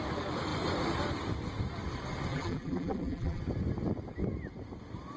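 A pickup truck driving slowly past, with wind buffeting the microphone; the truck's sound drops away about two and a half seconds in.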